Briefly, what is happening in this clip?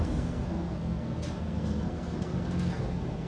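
City bus under way, heard from on board: a steady engine drone with road noise.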